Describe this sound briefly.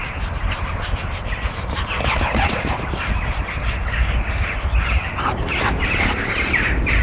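Wind rumbling on the microphone, with many short bird calls scattered throughout.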